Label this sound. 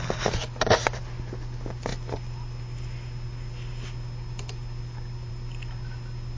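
clicking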